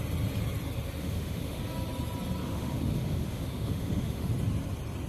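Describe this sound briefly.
Passenger train heard from on board while running.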